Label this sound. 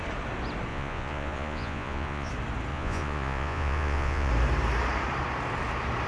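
jet airliner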